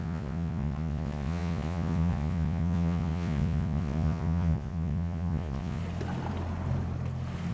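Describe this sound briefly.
A small motorboat's engine running at a steady drone under way, with water rushing past and wind buffeting the microphone.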